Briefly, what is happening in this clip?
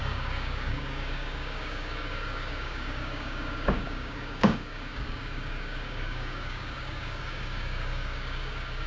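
A Honda Civic's four-cylinder engine idling steadily, a low even hum.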